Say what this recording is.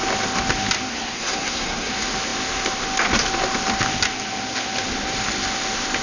Printer - Laser
Laser jet printer: Print multiple pages.
print, machine, laser-jet-printer, laser-jet